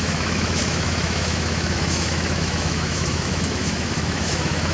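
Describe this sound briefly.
Outdoor street ambience: a steady low hum of traffic and engines with indistinct voices of passersby.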